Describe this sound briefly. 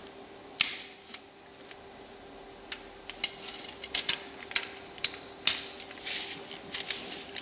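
Metal timing chain links clicking and rattling lightly against sprockets and guides as a duplex timing chain on a Nissan Navara D40 engine is handled and fitted by hand.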